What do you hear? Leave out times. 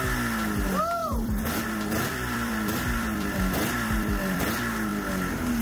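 2002 Arctic Cat ZR 600 EFI snowmobile's two-stroke twin running on its first start after a new OEM stator went in, a sign that spark is restored. Its note keeps sliding down and repeating.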